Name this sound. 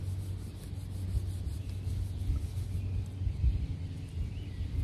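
rubbing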